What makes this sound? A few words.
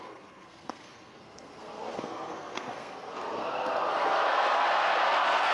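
tennis rally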